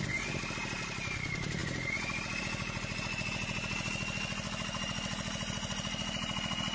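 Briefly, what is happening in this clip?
Ford EcoBoost three-cylinder petrol engine running with a compression leak in one cylinder: a weak piston and bore are pushing blow-by gas out through the oil dipstick tube.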